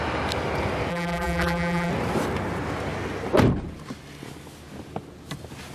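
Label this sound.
car door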